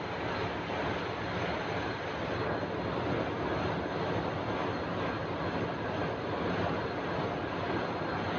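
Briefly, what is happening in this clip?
Loud, steady din of a ship's engine room, its diesel generator engines running.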